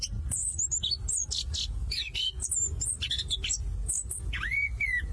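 Chestnut-capped thrush singing a fast, continuous run of varied high chirps and whistles, with a couple of longer slurred whistles near the end. A steady low rumble runs underneath.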